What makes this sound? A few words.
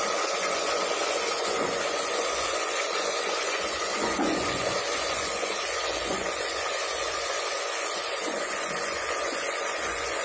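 hiss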